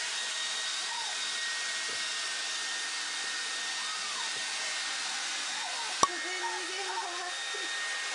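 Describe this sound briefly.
Hair dryer running steadily with a thin high whine on top, drying a toy poodle puppy after its bath.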